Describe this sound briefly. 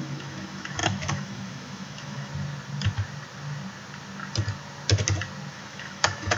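Keystrokes on a computer keyboard. Scattered single key clicks come first.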